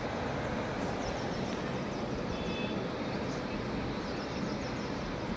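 Steady rushing noise of a wide, muddy river in flood, with a few faint high chirps over it.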